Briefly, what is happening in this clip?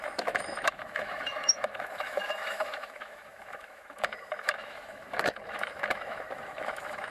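Mountain bike ridden fast down a bumpy dirt trail: steady tyre and wind rush with frequent sharp knocks and rattles from the bike over roots and bumps, and a couple of short high rings.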